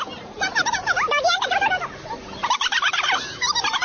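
High-pitched children's squeals and laughter in quick warbling bursts, several times.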